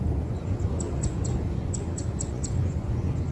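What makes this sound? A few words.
birds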